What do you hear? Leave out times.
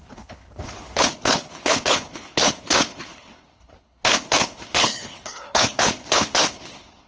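Open-division competition pistol, a compensated race gun, fired rapidly, mostly in quick pairs, in several strings with short pauses between them. A brief metallic ringing follows a few of the shots.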